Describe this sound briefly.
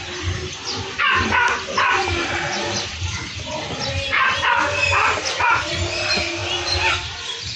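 A dog barking in short bouts of two or three barks at a time.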